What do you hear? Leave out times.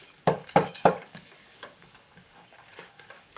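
Soaked beans poured from a plastic container into a cast-iron Dutch oven.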